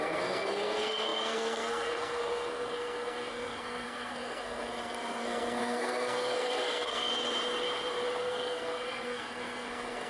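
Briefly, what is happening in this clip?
OO gauge model Class 170 Turbostar's small electric motor whining as it runs round the track, with the wheels rattling on the rails.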